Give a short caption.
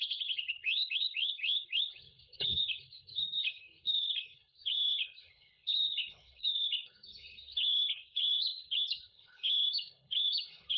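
White-rumped shama (murai batu) singing loudly.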